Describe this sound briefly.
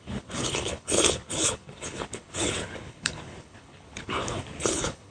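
A person chewing and crunching mouthfuls of rice and fried vegetables, close to the microphone, in irregular bites and chews.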